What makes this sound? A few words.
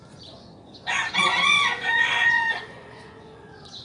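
rooster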